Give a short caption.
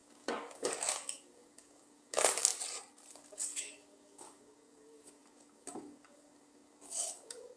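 A kitchen knife shredding a raw cabbage held in the hand.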